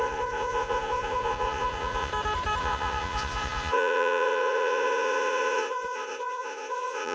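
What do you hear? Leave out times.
A pair of electric snail horns on a motorcycle, driven by an aftermarket horn tuner, sounding a loud, rapidly pulsing multi-tone pattern that repeats.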